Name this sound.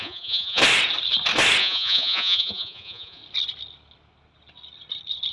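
broom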